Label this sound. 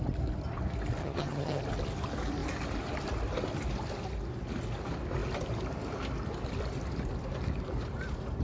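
wind and waves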